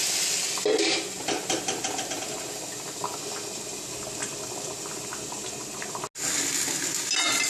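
A sharp metal clatter about half a second in, then a pot of curry simmering quietly. Near the end a metal spatula scrapes and tosses sliced okra frying in a kadai, over a steady sizzle.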